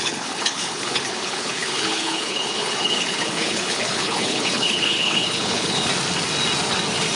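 Large fish heads deep-frying in a wide pan of hot oil: a steady sizzling and bubbling.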